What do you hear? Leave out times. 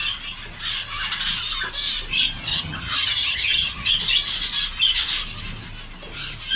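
A room full of small cage birds chirping and chattering nonstop, many high short calls overlapping into a dense chorus.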